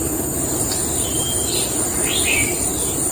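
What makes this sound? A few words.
bird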